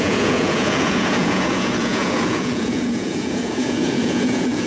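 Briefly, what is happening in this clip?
Intercity passenger train hauled by an E444R electric locomotive running into the station.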